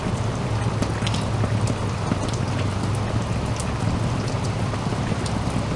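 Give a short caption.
Steady rain falling, a continuous hiss with many individual drops ticking close by.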